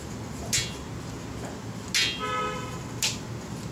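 Sketch pen tapping and drawing on paper strips: three sharp taps about a second apart over a faint background hum.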